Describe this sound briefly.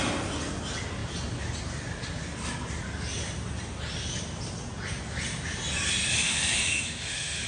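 Piglets squealing in a series of high-pitched cries.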